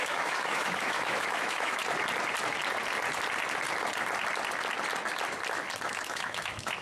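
Audience applauding, steady at first and thinning to scattered separate claps near the end.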